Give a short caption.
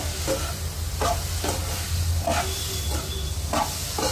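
Ghee-fried vermicelli being stirred with a slotted metal spatula in a non-stick pan: irregular clicks and scrapes of the spatula against the pan over a steady sizzle that slowly dies down as milk is worked in little by little.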